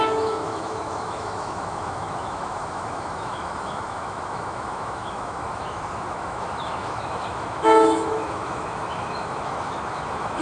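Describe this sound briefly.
Approaching NJ Transit Arrow III electric multiple-unit train sounding its multi-note horn in the standard grade-crossing pattern.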